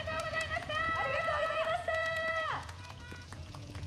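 Several high-pitched women's voices calling out together in long held shouts. The calls overlap, then glide down and stop about three seconds in, followed by a few scattered claps.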